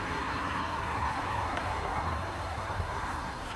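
Steady outdoor background noise, with no distinct event.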